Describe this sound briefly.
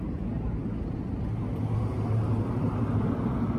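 Road traffic on a city street: cars going by.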